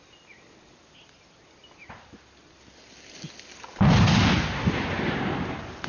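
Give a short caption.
Gunfire in a firefight.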